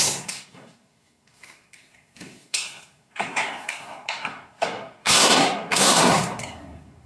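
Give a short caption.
Hand tools and metal parts clanking and knocking while the intake manifold is taken off a Toyota 1FZ straight-six engine.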